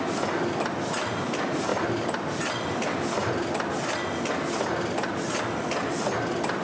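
Valve gear of a large multi-cylinder stationary gas engine running: a steady, evenly paced clatter of clicks from the rocker arms and valve lifters over the engine's low running noise.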